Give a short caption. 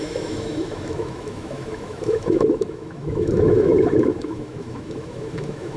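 Scuba diver breathing through a regulator underwater: a short hissing inhale.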